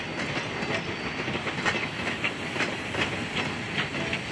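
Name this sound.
steam train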